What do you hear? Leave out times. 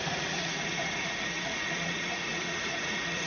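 Belt-driven lathe spinning a metal cookpot while a hand-held tool is pressed against it: a steady machine hum under a rubbing, scraping hiss, with a whine that shifts in pitch as the tool works the metal.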